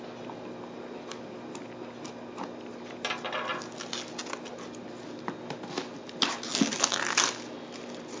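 Clear plastic shrink wrap being torn and peeled off a cardboard product box, crinkling, with scattered clicks and taps as the box is handled. The crinkling comes in two stretches, the louder one about two-thirds of the way through.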